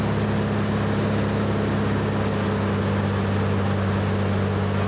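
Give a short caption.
Steady drone of a single-engine high-wing light aircraft's engine and propeller in cruise flight, heard inside the cabin: an even, low hum with no change in pitch.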